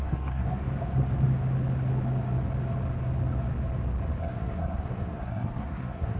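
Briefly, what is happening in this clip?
Steady low rumble with a held low hum and a fainter higher hum, like distant vehicle traffic.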